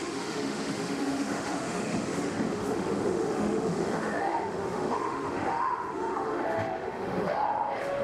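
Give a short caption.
Ghost-train car of a dark ride rolling and rattling steadily along its track.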